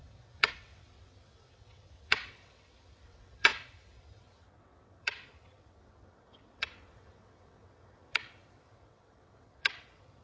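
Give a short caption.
A metal cartridge tapped upright on a desktop.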